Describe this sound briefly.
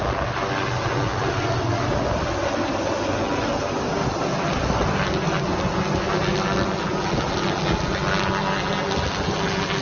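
Tree-trimming helicopter running steadily.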